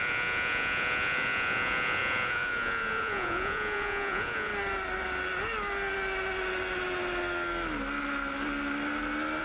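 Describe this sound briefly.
600cc racing motorcycle engine running hard at high revs.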